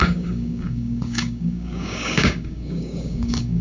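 Rigid plastic card top loaders clicking and tapping as they are handled, set down on a table and butted against each other: a handful of light, sharp clicks, the loudest about two and a half seconds in.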